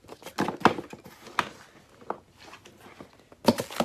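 Items being handled in an open cardboard box: about six light knocks and thunks at uneven intervals as small packaged products are moved and set down inside it.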